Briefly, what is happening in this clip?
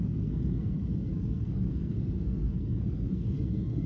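Steady low rumble inside the cabin of a Boeing 737-500 on approach, the engines and the airflow over the fuselage heard from a window seat beside the wing, with a faint steady whine above it.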